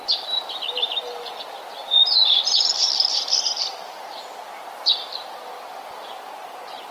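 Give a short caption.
Small birds chirping in short, irregular bursts over a steady background hum.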